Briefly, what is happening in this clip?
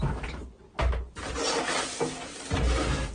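Things being handled and put away at a wooden desk: a series of knocks and thumps with rustling and scraping in between.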